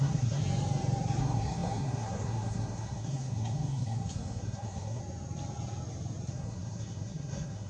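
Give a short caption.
Motor vehicles passing.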